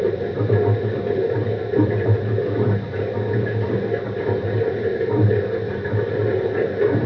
heating at work, sound of water flow within tubes
(Sony PCM D50, DIY contact mics)
Beselich, Germany, July 2017